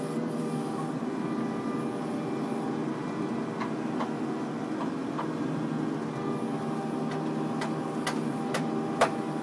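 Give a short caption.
Kubota mini excavator's diesel engine running steadily under hydraulic load as the bucket works.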